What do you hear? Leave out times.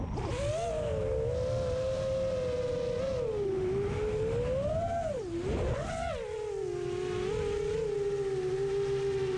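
Electric motors of radio-controlled aircraft whining.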